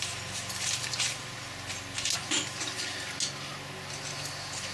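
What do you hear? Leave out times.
Cast-iron and steel parts of a Boxford lathe apron clinking and clicking irregularly as a shaft and gears are fitted into the housing by hand, over a steady low hum.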